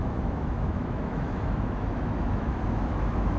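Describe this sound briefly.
City street traffic noise: a steady, dense rumble and hiss with no single distinct event.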